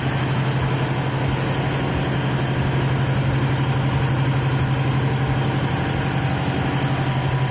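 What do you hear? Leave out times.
Tugboat's marine diesel engines running steadily under way, a loud even drone with a strong low hum, heard inside the engine room.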